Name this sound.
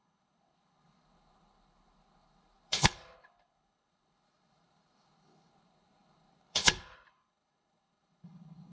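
air rifle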